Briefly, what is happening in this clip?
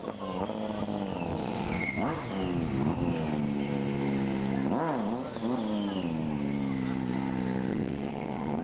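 Triumph three-cylinder motorcycle engine revved hard and let off again and again during stunt riding, its pitch climbing and falling in repeated sweeps.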